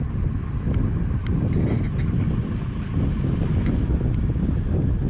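Wind buffeting the microphone over the rumble of a vehicle driving along an unpaved dirt road.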